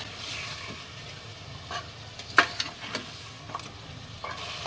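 Meat pieces frying in masala in an aluminium pressure cooker, sizzling steadily while a steel ladle stirs them. The ladle scrapes and clinks against the pot a few times, with the sharpest clink about two and a half seconds in. This is the bhuna stage, the meat being fried in the spice paste.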